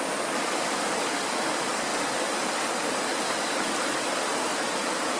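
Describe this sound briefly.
Kirowa Woda, a shallow Tatra mountain stream, running over stones and small rapids: a constant, even rush of water with no breaks.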